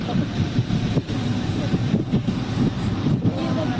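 Indistinct voices talking over a steady, dense outdoor noise.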